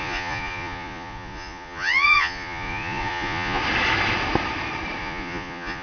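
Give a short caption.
Steady wind rushing over the camera microphone in flight under a paraglider.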